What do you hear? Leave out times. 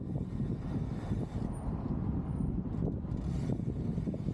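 Wind buffeting the action camera's microphone as the rider moves through traffic, a dense low rumble mixed with the sound of cars and vans close alongside.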